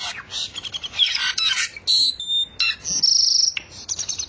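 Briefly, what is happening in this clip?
Caged cucak songbirds (cucak jenggot, cucak cungkok and cucak keling) singing: a string of short, loud whistled phrases and trills, broken up by brief pauses, with a couple of harsher chattering runs.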